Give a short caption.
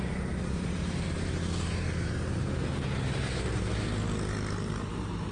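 Motorbike running steadily along a road.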